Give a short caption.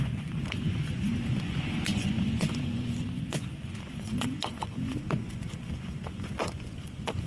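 Axe splitting firewood rounds on a chopping block.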